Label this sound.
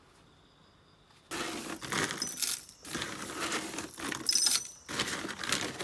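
gravel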